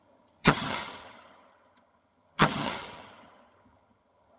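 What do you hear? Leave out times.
Twelve pistol shots from a .380 ACP handgun.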